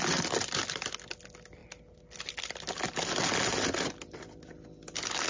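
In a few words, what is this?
plastic packaging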